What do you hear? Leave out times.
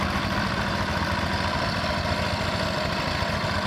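Single-cylinder Yanmar diesel engine of a Quick G1000 two-wheel hand tractor running steadily under load as it ploughs through wet paddy mud, with an even diesel knock.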